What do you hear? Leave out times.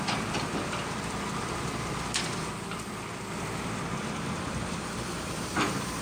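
Hitachi hydraulic excavator's diesel engine running steadily as it digs, with scraping and clatter of the bucket in soil and stones.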